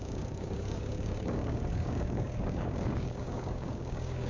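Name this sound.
engine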